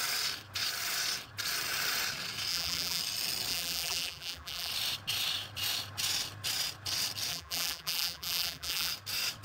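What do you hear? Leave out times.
Wood being worked on a turning lathe.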